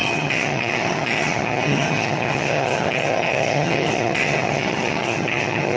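Chalk writing on a chalkboard: short scratchy strokes and taps at an uneven pace, with a brief high squeak of the chalk right at the start.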